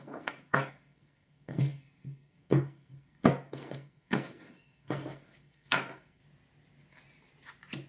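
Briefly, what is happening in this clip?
A tarot deck being hand-shuffled.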